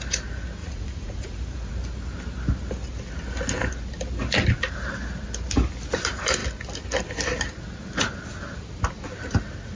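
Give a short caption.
Hands handling and pressing cardstock and a sheet of acetate on a table: light, scattered taps, clicks and soft paper rustles.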